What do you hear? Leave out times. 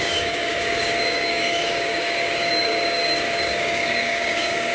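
Shark Rocket self-cleaning stick vacuum running steadily: a constant motor whine over the rush of air.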